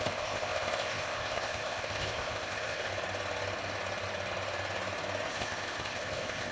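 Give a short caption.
8mm cine projector running, its film-advance mechanism and shutter making a steady, rapid clatter over a constant hum.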